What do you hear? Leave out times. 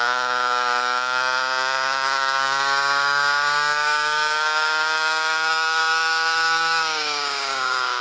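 Vintage rear-engine racing kart's two-stroke engine with a header exhaust rather than a tuned pipe, heard from on board at full throttle. The pitch climbs steadily along each straight.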